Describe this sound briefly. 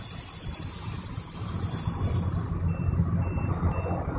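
Steady low outdoor rumble.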